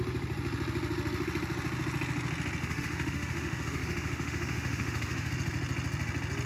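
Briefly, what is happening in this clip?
Two-wheel power tiller's single-cylinder diesel engine running steadily under load while the tiller works the soil, with a rapid, even pulse.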